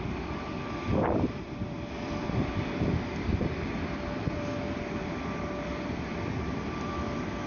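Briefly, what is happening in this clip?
VR Sr1 electric locomotive hauling a freight train out of the station at low speed, running with a steady electrical whine over the rumble of the train.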